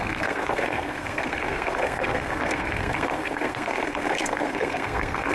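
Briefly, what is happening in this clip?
Bicycle tyres rolling over a loose gravel road: a steady crunching hiss with scattered small clicks of stones.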